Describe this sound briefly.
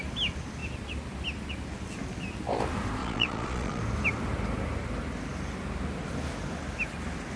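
Month-old Silkie chicks peeping in short, high chirps.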